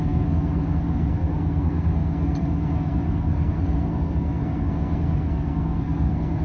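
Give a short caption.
Volvo FH 500 truck's 13-litre six-cylinder diesel running steadily under way, with a constant low drone of engine and road noise and faint steady higher tones over it.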